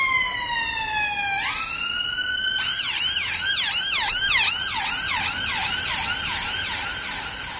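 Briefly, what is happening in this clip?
UK ambulance siren on an emergency run.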